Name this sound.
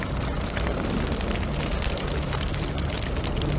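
crackling noise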